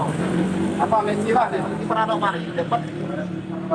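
Indistinct voices talking, over a steady low hum.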